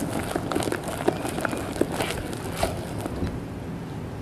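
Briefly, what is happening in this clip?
Wire whisk stirring a thick batter of egg yolks, sugar and cake flour in a glass bowl: quick wet stirring with small clicks and scrapes of the wires against the glass.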